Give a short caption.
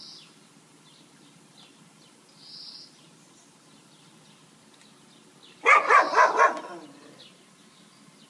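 Dog barking in play, in short runs.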